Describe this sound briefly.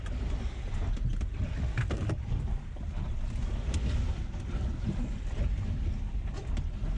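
Rustling, knocking and a heavy low rumble as towels are stuffed by hand into a leaking crack in a sailboat's fibreglass hull.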